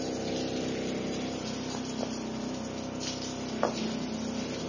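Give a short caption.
A thin jet of water from a hose sprays steadily onto a motorcycle, rinsing the mud off it, over a steady low hum.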